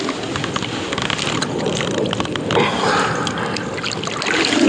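Shallow water sloshing and splashing around hands as a bass is released, with many small irregular splashes and drips.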